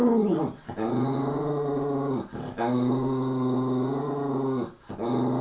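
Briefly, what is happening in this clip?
Dog growling at a cat seen outside the window, in a run of long low growls one after another with short breaks between them.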